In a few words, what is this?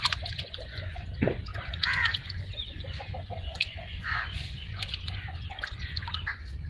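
goose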